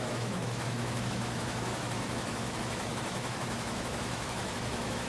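Steady background hiss with a low hum beneath it, with no distinct events.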